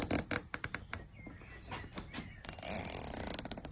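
Nylon cable ties being pulled tight through their ratchet heads: a few quick clicks at the start, then a longer, rapid run of ratcheting clicks from about three seconds in to about four and a half seconds.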